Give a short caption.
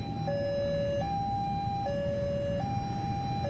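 Railway level-crossing warning alarm sounding a two-tone hi-lo siren.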